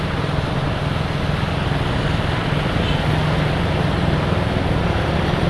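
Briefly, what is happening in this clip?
Wind rushing over a phone microphone on a moving motorcycle, with the steady hum of small motorcycle engines running at riding speed.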